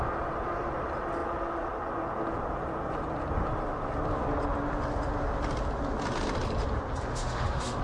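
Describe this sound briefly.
Wind buffeting the action camera's microphone and tyre rumble from an e-bike coasting downhill on a dirt trail, a steady loud rush.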